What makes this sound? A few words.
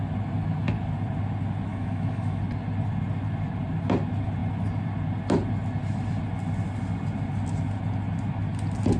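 kitchen knife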